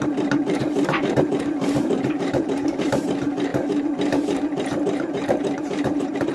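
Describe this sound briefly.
Domestic electric sewing machine running steadily as it stitches through fabric, a motor hum with rapid needle ticking.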